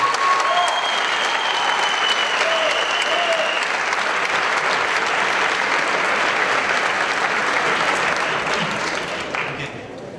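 Large audience applauding, loud and steady, dying down near the end.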